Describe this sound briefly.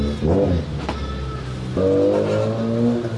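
A motor vehicle's engine revving on the street.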